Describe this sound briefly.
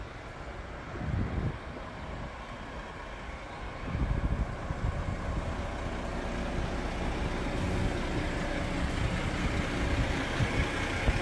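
Street traffic: a motor vehicle's engine running close by, with an irregular low rumble of wind on the microphone.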